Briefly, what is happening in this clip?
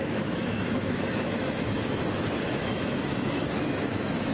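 Double-stack intermodal train's loaded well cars rolling past: steady noise of steel wheels running on rail, with no lulls.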